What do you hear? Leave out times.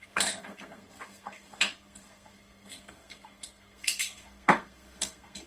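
Small seashells clicking and clinking as they are handled and set down one by one on a shelf, in scattered sharp taps, some in quick little clusters, over a faint steady hum.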